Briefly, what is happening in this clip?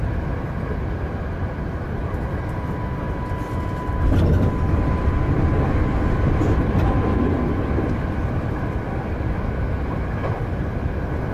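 Hankyu 8000 series electric train with Toshiba IGBT inverter drive running at speed, heard from inside the car: a steady rumble of wheels on rail with a faint steady motor hum.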